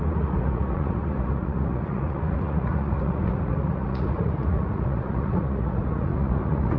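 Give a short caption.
Subway train pulling into a station platform and standing there: a steady rumble and hiss with a low hum.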